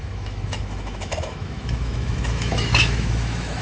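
A steel screwdriver scraping and clinking inside the bearing seat of a ceiling fan's metal end cover, with a scatter of light metallic clicks. It is cleaning the bearing seat after the old bearings have been pulled.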